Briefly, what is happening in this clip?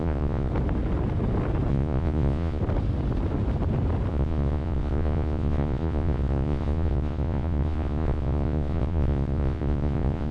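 Steady wind noise on a GoPro's microphone during a drive, a continuous low rumble with no distinct engine note.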